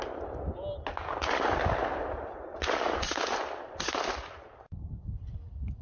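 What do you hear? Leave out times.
Shotgun shots at a clay target stand.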